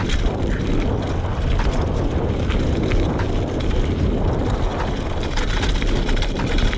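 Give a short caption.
Fuji Addy 1.5 mountain bike descending a dirt forest trail at speed: tyres rolling over dirt and leaf litter, the chain and frame rattling and clicking over bumps, under a heavy rumble of wind on the camera's microphone.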